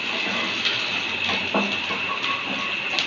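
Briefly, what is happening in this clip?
Chopped onions and bay leaves sizzling in oil in a kadai, with a wooden spatula scraping and knocking against the pan now and then as they are stirred.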